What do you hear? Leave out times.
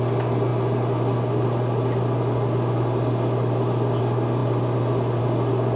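Steady machine hum, even and unchanging, like a room's exhaust fan or appliance motor.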